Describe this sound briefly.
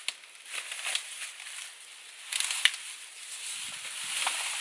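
Dry leaf litter and twigs crackling and rustling underfoot and under hand as a person moves through undergrowth, with irregular sharp snaps.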